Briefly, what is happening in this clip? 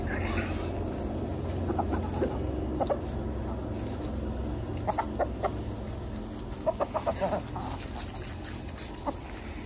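Backyard chickens clucking in short, scattered calls, some coming in quick runs of three or four.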